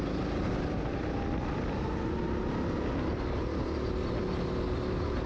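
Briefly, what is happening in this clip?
Go-kart running hard around a track, heard from the driver's seat: a steady rumble with a motor note that rises and falls in pitch as the kart speeds up and slows for corners.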